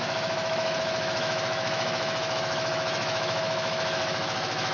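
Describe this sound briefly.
Inboard engine of a wooden fishing boat running steadily under way, loud and even, with a steady whine that comes and goes over it, and the rush of wind and choppy water around the hull.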